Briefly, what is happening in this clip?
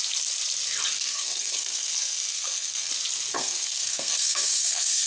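Potato pieces sizzling in hot oil in a kadai, a steady hiss.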